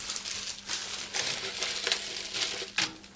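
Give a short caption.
Continuous irregular rustling and crinkling of items being handled and sorted through, with a faint steady low hum underneath.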